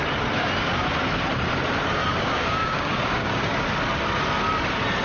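Diesel engines of large farm tractors running steadily as the tractors drive slowly past close by, one after another.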